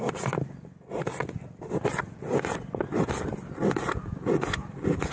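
Rice being washed by hand in a vessel of water: the grains are rubbed and swished in short scraping strokes, about two a second.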